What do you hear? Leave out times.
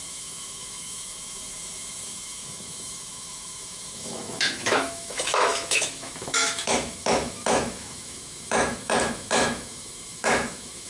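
Hammer blows on metal on an anvil: a quick run of about a dozen sharp, ringing strikes.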